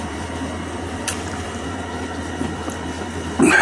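A man quietly swallowing hot sauce drunk straight from a small bottle, over a low steady hum, with a faint click about a second in. Near the end comes one short, loud, breathy sound from his throat.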